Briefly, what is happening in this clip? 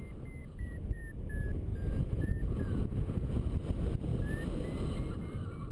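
Wind rushing over the microphone of a paraglider in flight, with a flight variometer beeping in short pulses. The beeps rise in pitch.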